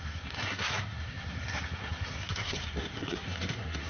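Outdoor ambience: a steady low rumble with one short, loud rustling burst about a second in and scattered faint crackles.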